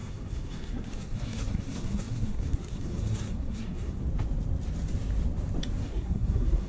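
Uneven low rumble of wind buffeting the microphone, with a few light clicks and scrapes of a spoon working dough in a plastic mixing bowl.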